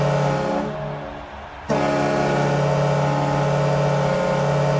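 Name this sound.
goal horn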